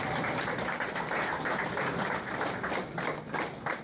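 A group of people applauding, a dense patter of hand claps that thins out to more separate claps near the end.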